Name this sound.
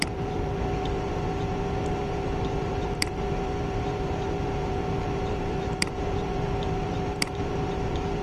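computer mouse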